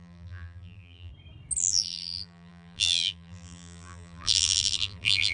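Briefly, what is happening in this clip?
Orange-headed thrush singing loudly in repeated bursts of varied, high whistled phrases and fast rattling trills, with short pauses between them.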